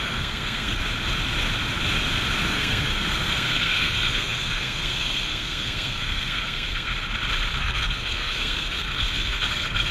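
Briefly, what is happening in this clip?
Motorcycle riding at a steady cruising speed: a constant rush of wind over the microphone with the engine running underneath.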